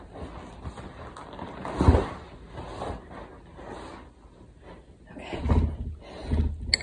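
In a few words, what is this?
exercise mat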